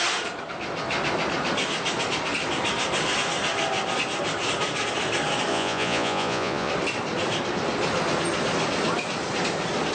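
Sawmill log carriage running along its track with a rapid, rattling clatter of clicks. A high hiss stops under half a second in and comes back just before the end.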